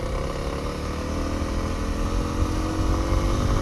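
Kawasaki KLX300's single-cylinder four-stroke engine running as the bike rides along, its pitch rising slowly in the second half as it picks up speed, over a steady low rumble.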